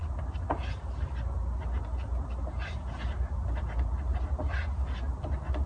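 Body filler (green fibreglass-reinforced 'kitty hair' filler) being mixed with a spreader on a mixing board: short squelching scrapes at an uneven pace, over a steady low hum.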